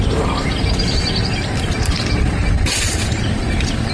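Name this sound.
ambience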